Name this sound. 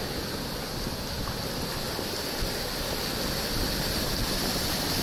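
ocean waves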